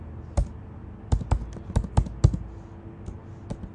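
Typing on a computer keyboard: separate keystrokes, coming quickest from about one to two and a half seconds in, then a few fainter taps near the end.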